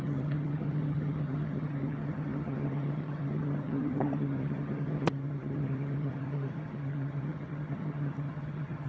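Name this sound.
hum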